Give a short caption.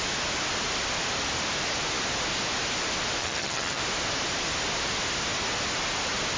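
Loud, steady static hiss from an analog FPV video receiver that has lost the drone's video signal.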